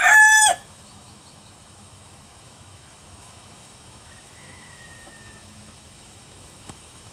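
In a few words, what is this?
rooster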